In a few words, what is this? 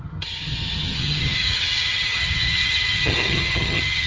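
cordless drill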